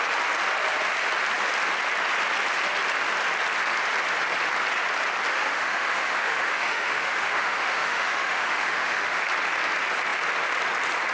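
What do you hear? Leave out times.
Audience applauding.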